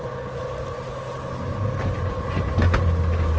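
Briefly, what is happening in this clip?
Boat engines running with a steady hum while the boats lie alongside each other, and wind buffeting the microphone.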